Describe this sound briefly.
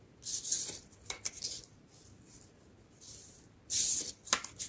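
Paper cut-outs slid and shuffled by hand across a sheet of paper: several brief, faint rustles.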